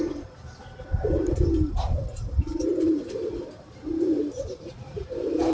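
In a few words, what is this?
pigeon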